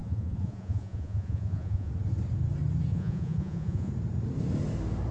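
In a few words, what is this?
UTV engine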